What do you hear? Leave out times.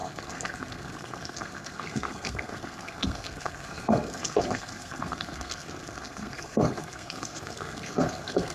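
Chicken curry in coconut milk simmering and bubbling in a pan.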